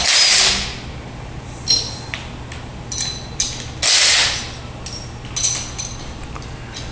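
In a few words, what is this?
impact driver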